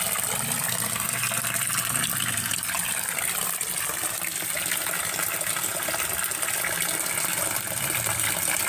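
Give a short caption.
A stream of running water pouring and splashing steadily onto the wet concrete floor of a shallow fish tank as it is rinsed out.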